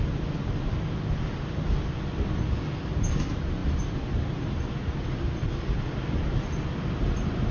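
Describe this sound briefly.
Cabin noise inside a New Flyer XDE60 diesel-electric hybrid articulated bus under way.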